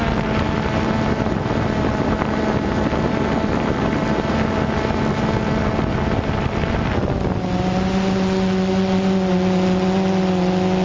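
DJI Phantom 2 quadcopter's motors and propellers whining steadily, heard from the camera mounted on the drone, with some wind noise. The pitch changes about seven seconds in, then dips and rises again near the end as the drone adjusts its flight.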